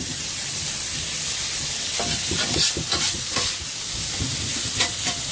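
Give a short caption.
Potatoes, cheese and bacon sizzling on a Blackstone 17-inch steel flat-top griddle while a metal spatula chops and scrapes through them, clicking and clattering against the plate.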